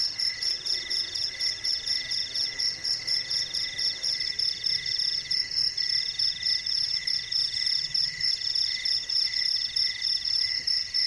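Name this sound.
insects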